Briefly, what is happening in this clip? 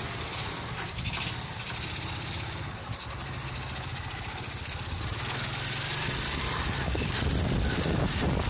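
Honda Prima motorcycle's small four-stroke single-cylinder engine running with Fanta in its crankcase in place of engine oil, which the owner says makes it sound rougher than usual.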